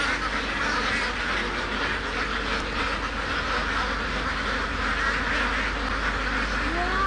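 A large flock of domestic ducks quacking all at once: a dense, steady chorus of many overlapping calls.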